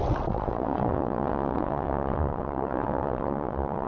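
Rushing whitewater of river rapids heard from a kayak, a steady loud churning with a few sharper splashes.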